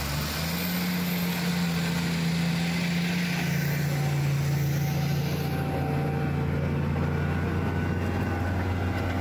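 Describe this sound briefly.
Steyr 9145 tractor's six-cylinder turbo diesel engine running steadily under load while pulling a plough through the soil.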